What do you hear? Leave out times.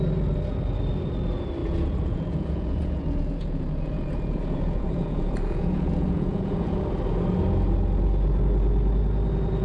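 Semi truck's Detroit Diesel 12.7-litre engine running as the truck creeps along at low speed.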